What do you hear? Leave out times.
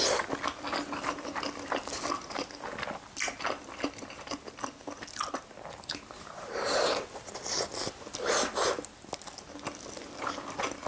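Close-miked eating of budae-jjigae with ramen noodles: continual chewing and wet mouth sounds, broken by a few longer slurps of noodles.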